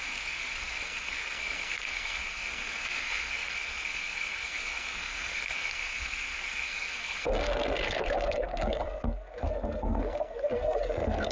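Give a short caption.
Water pouring over a small rocky waterfall on a brook, a steady hiss.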